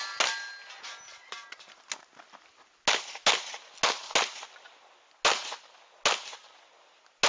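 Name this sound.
pistol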